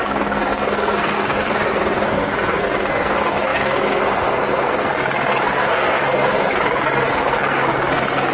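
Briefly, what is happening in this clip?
Hovering helicopters.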